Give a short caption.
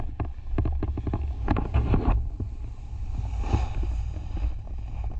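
Wind buffeting the microphone with a steady low rumble.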